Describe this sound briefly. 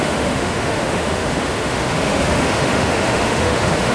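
Ocean surf.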